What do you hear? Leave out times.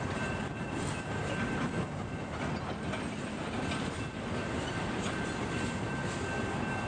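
CSX double-stack container train rolling past on TTX well cars, its wheels clattering over the rail joints in a steady loud rumble.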